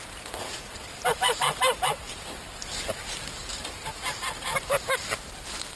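White domestic geese honking: a quick run of about five loud honks about a second in, then another run of honks around four and a half seconds in.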